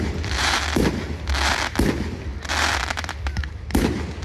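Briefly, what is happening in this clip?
Fireworks display.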